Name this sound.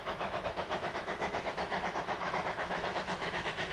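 steam locomotive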